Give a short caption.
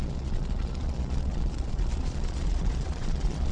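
Steady road and wind noise inside a moving car, heaviest in a low rumble.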